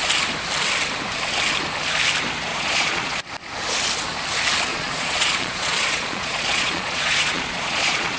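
Floodwater sloshing and splashing as a group wades knee-deep through a flooded street, in a rhythmic surge of about two splashes a second. The sound breaks off briefly twice.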